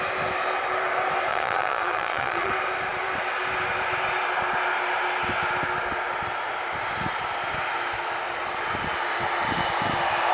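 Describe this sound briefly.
Boeing 747-400F's four jet engines running as the freighter lands and rolls out: a steady jet roar with a low droning tone and fainter high whines, growing louder as it nears.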